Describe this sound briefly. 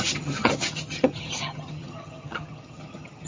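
Chickens clucking in a farmyard, with short calls scattered throughout. A few sharp knocks cut through.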